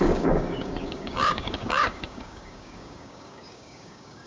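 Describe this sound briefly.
Bighorn sheep rams clashing horns head-on.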